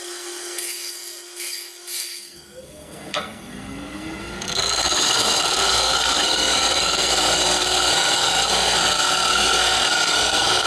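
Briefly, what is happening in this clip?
Gouge cutting into a spinning burl-and-epoxy-resin bowl blank on a wood lathe: a steady hissing scrape as ribbons of shavings come off.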